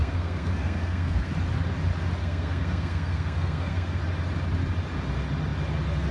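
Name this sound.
boat engine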